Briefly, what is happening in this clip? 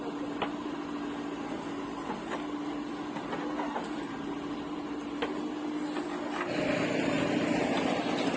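Diesel engines of a JCB 3DX backhoe loader and a Mahindra 475 DI tractor running steadily.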